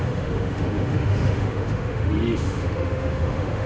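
A bus's diesel engine running steadily as the bus drives slowly straight ahead, heard from inside the cab as a low, even rumble with a steady hum.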